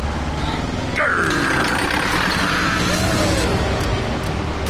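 A vehicle engine running steadily. About a second in, a sudden louder sound slides down in pitch, and a short rising-and-falling tone follows a couple of seconds later.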